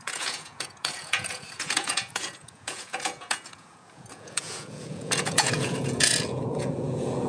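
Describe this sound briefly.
Burning charcoal tipped from a charcoal chimney starter onto a metal grate, the coals clinking and crackling with many sharp ticks and pops.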